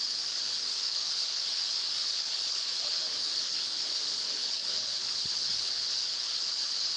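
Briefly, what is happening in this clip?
Several CO2 fire extinguishers discharging at once: a loud, steady hiss of carbon dioxide gas escaping.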